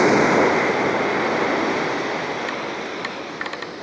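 A sea wave breaking on the shore and washing back, loudest at the start and slowly fading, with a few faint ticks near the end.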